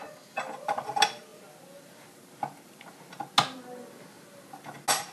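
Scattered light clicks and metal clinks as a spiral dough hook is fitted onto a KitchenAid stand mixer's beater shaft over its stainless steel bowl; the mixer is not running.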